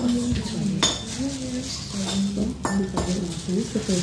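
A kitchen knife cutting tomatoes in a plastic bowl, tapping and scraping against the bowl, with a few sharp clicks at the start, about a second in and near three seconds.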